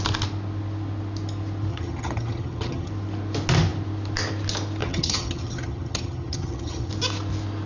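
Keystrokes on a low-profile computer keyboard: a quick run of clicks just after the start, then scattered single taps and knocks, over a faint steady electrical hum.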